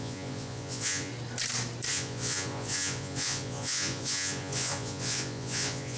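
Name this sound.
salt grinder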